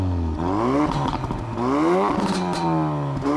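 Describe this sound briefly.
2017 Ford Focus RS's 2.3-litre turbocharged four-cylinder being revved repeatedly while standing still, each rev rising quickly and falling away more slowly. It is heard first from inside the cabin.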